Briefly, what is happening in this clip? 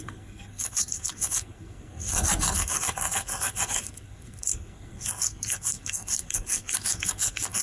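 Toothbrush bristles scrubbing a German Shepherd's teeth in quick back-and-forth strokes, in several short spells with brief pauses between them.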